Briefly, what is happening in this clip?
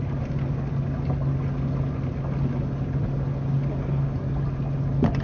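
Boat motor running steadily at low speed, a constant low hum over the wash of water.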